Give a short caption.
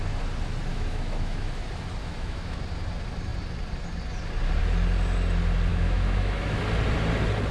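Car driving on a paved road.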